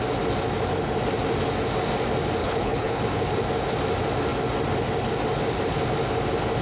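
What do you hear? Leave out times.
Diesel locomotive engine running steadily, heard from the cab, with the rumble of the train rolling along the track.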